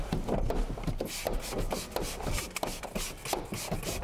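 A hard plastic card scraping and rubbing over a car's rear window glass in many quick, uneven strokes.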